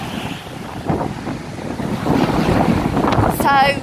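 Wind buffeting the microphone in uneven gusts, a rough rumbling rush that rises and falls.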